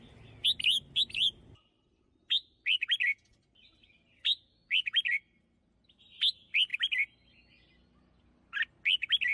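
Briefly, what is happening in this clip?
Red-whiskered bulbul singing.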